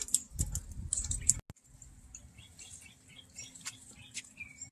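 Rainwater drips falling from above and splashing onto soaked ground and leaves, heard as irregular clicks and pats. After a sudden cut the sound drops to a quieter scene with a few faint high chirps.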